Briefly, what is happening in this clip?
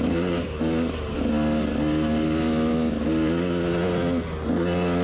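KTM off-road motorcycle engine running under riding load, its pitch rising and falling again and again as the throttle is opened and closed.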